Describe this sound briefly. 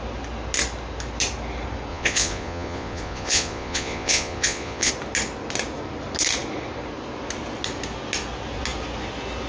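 Nautilus-clone balisong trainer being flipped, its metal handles clacking against each other and the pivot in quick, irregular clicks, sometimes a few close together.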